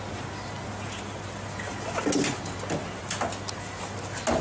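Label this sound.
magpie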